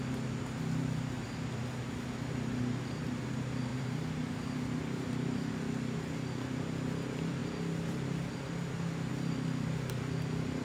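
A steady low hum made of several held low tones, with faint high chirps repeating about every half second.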